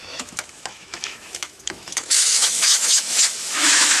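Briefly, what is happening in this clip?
Garden hose spray nozzle blasting water into a plastic bucket.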